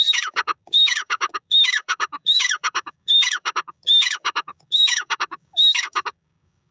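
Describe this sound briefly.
Grey francolin calling.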